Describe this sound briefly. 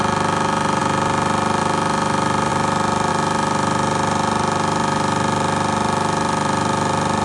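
Electric motor driving a centrifugal water pump through a jaw coupling, switched on and coming straight up to a steady, loud running hum with a whine.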